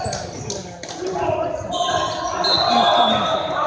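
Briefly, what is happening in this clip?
Indoor volleyball rally.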